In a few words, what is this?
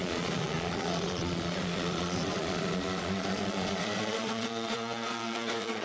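speedway motorcycle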